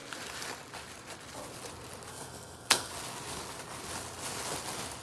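Plastic wrapping crinkling and rustling as hands pull at a wrapped pack of garbage bags, with one sharp click about three seconds in.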